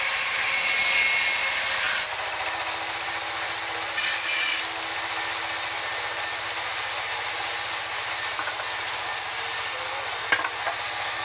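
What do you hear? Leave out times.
Band sawmill running, its blade cutting lengthwise through a rain tree log.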